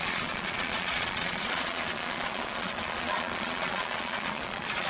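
Regina wooden roller coaster train running on its track: a steady rumble with a dense clatter of fine clicks.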